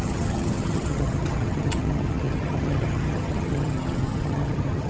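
Steady low rumble of street traffic, with a couple of faint clicks about a second and a half and two seconds in.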